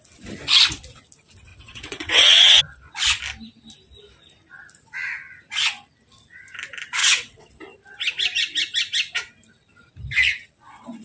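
Mynas calling around a feeding flock: a string of separate short calls, the loudest about two seconds in, and a quick run of about eight notes a second past the two-thirds mark.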